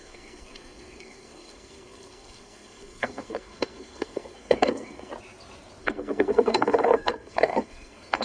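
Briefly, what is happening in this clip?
Hands seasoning diced raw lamb with salt and ground red pepper on a wooden board.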